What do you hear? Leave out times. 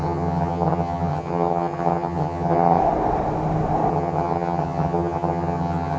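Bangkok MRT metro train running along its elevated viaduct, heard from inside the carriage: a steady rumble of the train in motion with a constant low hum.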